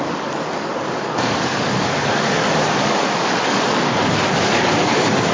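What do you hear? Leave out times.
Steady outdoor rushing noise of wind on the microphone.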